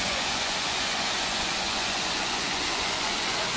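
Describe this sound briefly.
Waterfall pouring over rocks into a pool: a steady rush of falling water.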